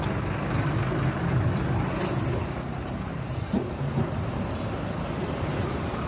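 A vehicle engine running steadily, with road traffic noise.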